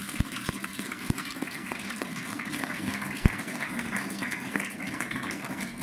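Audience applauding: many hands clapping steadily.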